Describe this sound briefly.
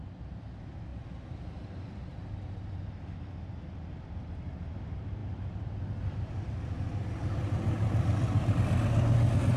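Diesel-electric locomotives, 48 class among them, hauling a ballast train past at close range.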